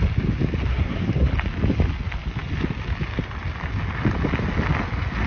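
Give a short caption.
Wind buffeting the microphone of a bike-mounted phone while riding, with a steady stream of small clicks and crackles, like rattling and tyres on rough ground.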